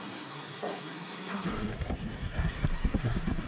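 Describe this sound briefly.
Thin pancake frying in a pan on a gas hob: steady sizzling with small crackles.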